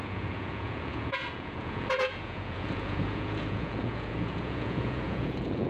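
Steady engine and road noise of a moving vehicle, with a short horn beep about one and a half seconds in and a louder horn toot just after it, the loudest sound.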